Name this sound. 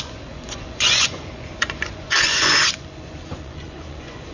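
power drill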